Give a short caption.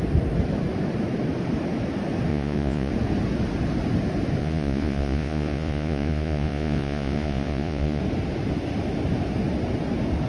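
Ocean surf breaking and washing up a sandy beach, with wind buffeting the microphone.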